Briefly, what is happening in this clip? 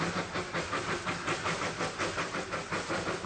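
Narrow-gauge NA class 2-6-2T steam locomotive 8A working hard up a grade, its exhaust beats coming in a quick, even rhythm and growing louder as it approaches.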